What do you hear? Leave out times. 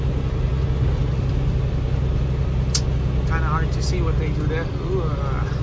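Semi-truck's diesel engine and road noise heard inside the cab, a steady low drone while cruising on a snow-covered highway.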